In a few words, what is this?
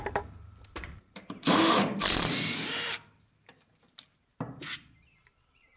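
circular saw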